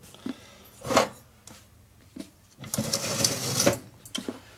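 Metal engine parts being handled on a steel workbench: a sharp clunk about a second in, a few light clicks, and a rattling scrape lasting about a second starting about three seconds in.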